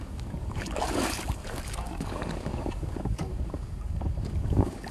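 Water splashing as a hooked zander thrashes at the surface beside an inflatable boat and is grabbed by hand, loudest about a second in, with scattered knocks of handling. A steady wind rumble runs across the microphone.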